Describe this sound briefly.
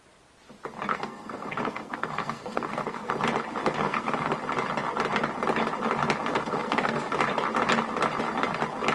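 Homemade hand-cranked wooden yarn winder running, its wooden gear teeth clattering rapidly as the crank is turned and twine winds onto the spinning ball.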